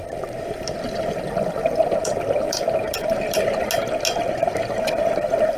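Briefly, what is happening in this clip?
Scuba diver breathing through a regulator, heard underwater.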